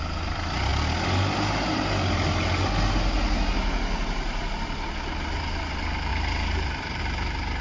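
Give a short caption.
Tractor diesel engines working under load as a Massey Ferguson tows a Swaraj 744 FE out of mud.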